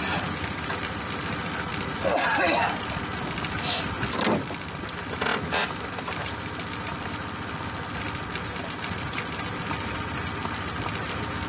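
Boat motor running with a steady low hum, with brief louder sounds about two and four seconds in.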